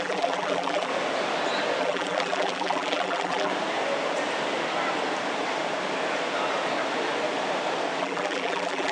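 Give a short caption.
Steady, indistinct chatter of many people talking at once in a large legislative chamber, with no single voice standing out.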